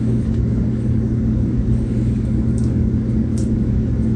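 Steady low electrical hum, like an appliance motor, with two faint clicks about two and a half seconds in.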